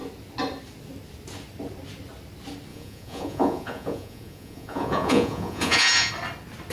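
Stacked hex dumbbells, a 45 lb and a 20 lb joined by a connector in each hand, clinking metal on metal as they are gripped and lifted off a wooden rack. A few light clicks come first, then a louder clatter about four and a half to five and a half seconds in as they come off the rack.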